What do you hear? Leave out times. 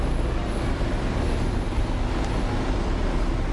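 Street traffic noise: a steady low rumble with the steady hum of an engine idling close by.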